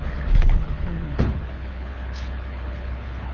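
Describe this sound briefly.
Steady low rumble of an idling vehicle, with several thumps and knocks from a pickup truck's doors and luggage being handled.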